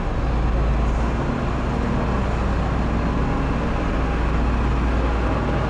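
Steady city background noise dominated by a low traffic rumble.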